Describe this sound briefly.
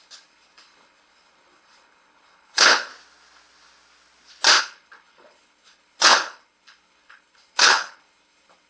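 2011 Dye Proto Matrix Rail paintball marker with a 360 quick exhaust valve, firing reballs on compressed air.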